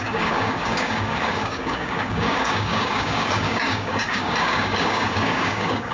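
Red hand-cranked rotary nut grinder turned steadily, grinding walnut kernels for baklava filling: a continuous mechanical rattle and grind with scattered sharp clicks.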